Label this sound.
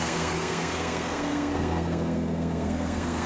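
diesel train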